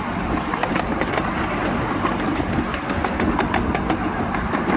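A 7¼-inch gauge miniature passenger train rolling along, its wheels rumbling steadily on the track, with irregular sharp clicks and clacks as the wheels run over rail joints and points.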